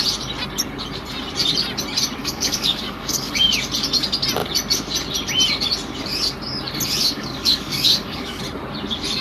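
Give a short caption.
A colony of zebra finches in an aviary chirping, with many short, high-pitched calls overlapping one another without a break.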